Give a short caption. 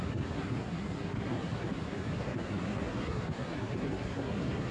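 Ocean surf breaking and washing up a sandy beach, mixed with wind buffeting the microphone.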